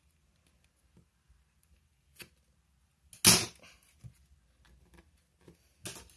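Scissors set down on a tabletop with a sharp clatter about halfway through, then handled again with a smaller clatter near the end, among light clicks from handling a cardboard phone box.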